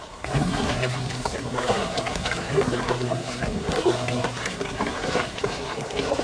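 Canoe paddle dipping and splashing in lake water. A low steady hum runs under it from about half a second in until near the end.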